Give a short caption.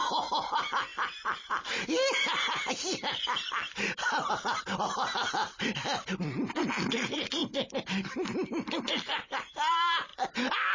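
Laughter, going on at length in quick repeated bursts with short breaks.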